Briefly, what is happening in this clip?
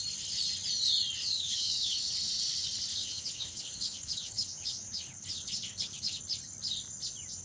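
Baya weavers chattering at their nesting colony: a dense run of quick, high chirps.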